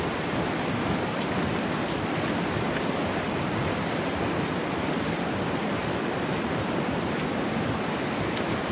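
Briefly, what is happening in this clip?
Small, muddy creek running high over rocks in a whitewater riffle: a steady, even rush of water.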